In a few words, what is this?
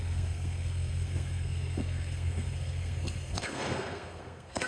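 fireworks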